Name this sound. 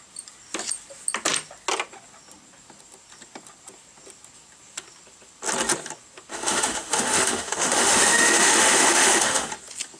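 sewing machine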